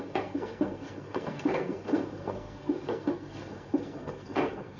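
Wire whisk scraping and clinking against a stainless-steel saucepan as flour is stirred into melted margarine and water for choux dough, which is starting to turn thick and heavy. Irregular strokes, a couple a second, the loudest near the end.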